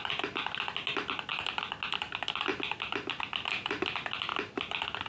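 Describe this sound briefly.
Fast, continuous typing on a foam-modded PressPlay Apollo61 Lightyear mechanical keyboard fitted with factory-lubed Akko V3 Cream Yellow Pro linear switches: a dense, clacky stream of keystrokes, with a few brief pauses.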